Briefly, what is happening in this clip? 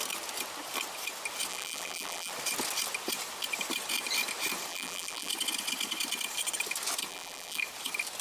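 Hand chisel cutting and scraping the wood of a carved wooden cup (kuksa) held in a bench vise.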